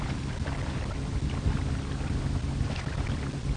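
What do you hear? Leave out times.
Small boat moving slowly under a Minn Kota electric trolling motor: water lapping and trickling along the hull over a steady low hum.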